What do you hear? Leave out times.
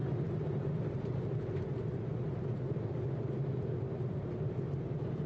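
Steady cabin noise of an airliner in flight, a constant low drone with no changes.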